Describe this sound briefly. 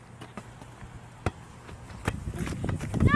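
A volleyball being thrown and landing, giving a few sharp separate knocks.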